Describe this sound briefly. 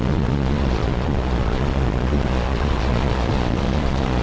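Wind rushing over the microphone of a moving car: a steady, loud rush that is heaviest in the low end. The car's running and tyre noise sits beneath it.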